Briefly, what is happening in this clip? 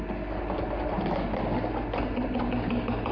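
Wire whisk stirring a liquid honey-cocoa mixture in a glass bowl, with a rapid run of faint clicks as the wire taps and scrapes against the glass.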